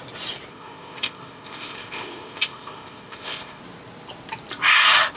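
Soft breathing and mouth sounds of a man eating, then about five seconds in a run of quick, loud huffing breaths through the mouth, the panting of someone whose mouth is burning from hot chili.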